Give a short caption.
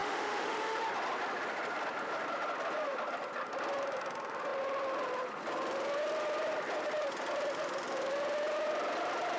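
Honda Pro-kart's four-stroke engine idling on the grid.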